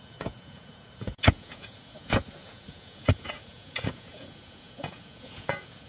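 About a dozen sharp knocks of hard objects at uneven intervals, the loudest about a second in, over a faint steady high-pitched hum.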